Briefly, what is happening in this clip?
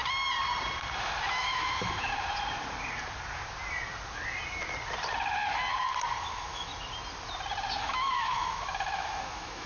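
Common crane calls: loud, honking trumpeting notes.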